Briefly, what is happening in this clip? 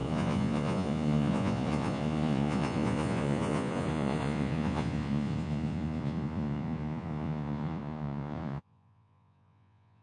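A diesel passenger train running through the station.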